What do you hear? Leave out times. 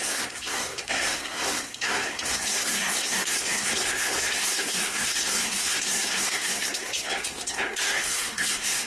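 Wire brush scrubbing a rusty steel dagger blade under running water, with rapid rasping strokes over the splash of the water stream and a few sharper knocks.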